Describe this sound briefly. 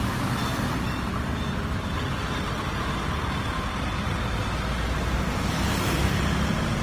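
Road traffic, cars driving past.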